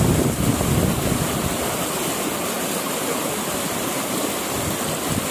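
Shallow stream running over rocks, with hands sloshing and splashing in the water as they grope for fish; the splashing is loudest about half a second to half a second in.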